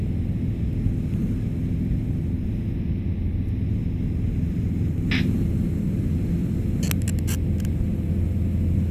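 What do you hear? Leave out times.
Light aircraft's piston engine and propeller droning steadily in cruise, heard inside the cabin as a deep, even rumble.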